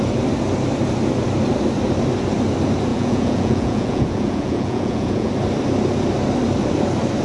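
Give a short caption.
A 600-ton HVAC cooling tower running: a steady drone from its fan with a rushing hiss of falling water.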